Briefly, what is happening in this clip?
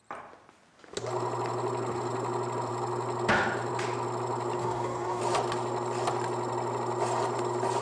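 Rapid papery rustling of envelopes being handled.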